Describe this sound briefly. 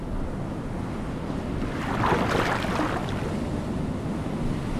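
Ocean waves and wind rushing steadily.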